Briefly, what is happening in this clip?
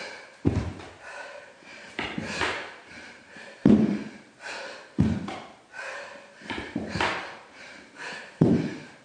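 A person doing burpees on a hardwood floor.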